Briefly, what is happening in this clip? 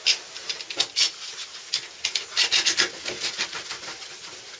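Light handling sounds of small steel parts.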